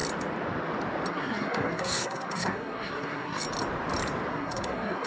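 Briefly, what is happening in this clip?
Steady rush of wind and water, broken by short, high-pitched rasps from a spinning reel as the angler fights a hooked giant trevally.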